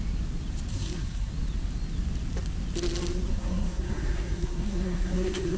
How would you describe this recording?
Open bees nest ... bees nest had been opened ... by a badger ..? the nest chamber was some 15cm down ... placed my parabolic at the edge of the hole and kept as far back as the cable would allow ..! no idea of the bee species ... medium size bumble bees with a white rump ... obviously not the solitary type ... background noise ...